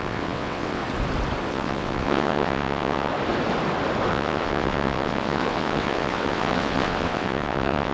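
Steady rush of a flooded, fast-flowing river running over rocks close by, a little louder from about two seconds in. The river is in spate, higher than the speaker has ever seen it.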